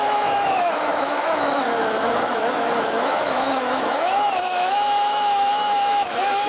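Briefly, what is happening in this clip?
A chainsaw cutting through a thick tree branch, its motor whine dipping and shifting in pitch as the chain bites. It stops and restarts several times between bursts of cutting.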